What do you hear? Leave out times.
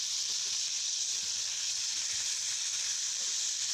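Boneless chicken breast pieces, sliced onion and green chillies sizzling in hot oil in a karahi while being stir-fried with a spatula: a steady loud hiss with a few faint scrapes of the spatula.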